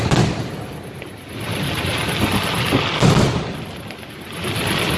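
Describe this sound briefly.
Aerial firework shells bursting.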